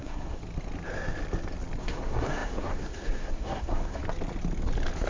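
Mountain bike riding along a bumpy dirt singletrack: a steady low wind rumble on the mic, with frequent clicks and rattles from the bike over the rough ground.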